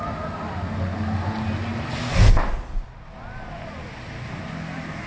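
A sudden loud whoosh of a flame burst from a fountain show's fire effect, about two and a half seconds in, with a smaller puff just after. It sits over a steady low hum.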